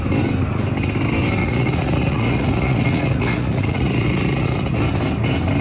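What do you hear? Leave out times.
Trail motorcycle engine running on the move, its pitch rising and falling with the throttle, over a dense rushing and clattering noise.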